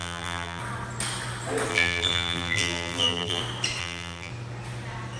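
Table tennis rally: the ball clicking off paddles and table in quick alternation, each hit with a short ping, the hits about half a second apart and loudest around the middle. A steady low hum runs underneath.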